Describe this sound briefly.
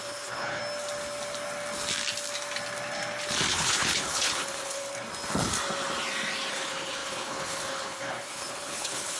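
Vacuum cleaner running with a steady whine as its head is pushed over a shag rug, sucking up dirt, lint clumps and small bits of debris. Sharp crackles and ticks come several times as hard grit rattles up the wand.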